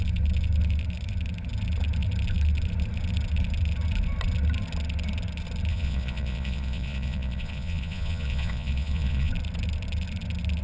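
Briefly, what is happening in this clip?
Mazda Miata roadster driving with the top down: a steady low rumble of engine, tyre and wind noise heard in the open cabin.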